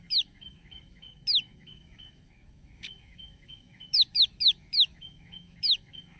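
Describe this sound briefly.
Female common tailorbird giving its fear/alarm call: sharp, high falling chirps, first a quick burst of four or five.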